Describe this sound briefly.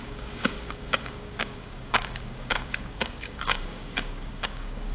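Mouthful of tobiko (flying fish roe) being chewed with the mouth closed, the tiny eggs bursting between the teeth.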